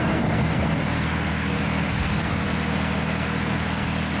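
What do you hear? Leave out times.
W360 touchless car wash machine spraying high-pressure water jets over a car, a loud steady hiss with a constant machine hum underneath.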